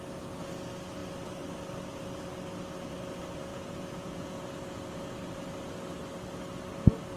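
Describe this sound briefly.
Honeybee swarm buzzing in a steady, dense hum.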